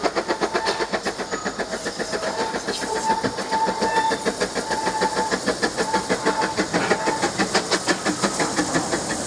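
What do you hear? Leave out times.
Narrow-gauge passenger carriages rumble and clatter over a timber trestle bridge.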